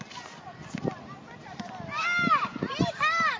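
Children's high-pitched shouting calls, loud and rising and falling in pitch, starting a little past halfway, over faint background chatter and a few short thuds.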